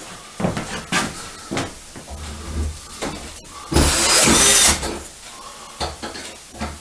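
Cordless drill and wooden workpiece being handled, giving a series of short knocks and clicks. About three and a half seconds in, the drill runs in one short burst, driving a screw into the plywood panel.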